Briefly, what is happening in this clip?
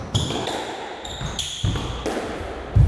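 Squash rally.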